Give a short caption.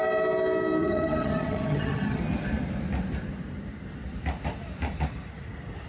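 NJ Transit ALP-46A electric locomotive's horn sounding a chord.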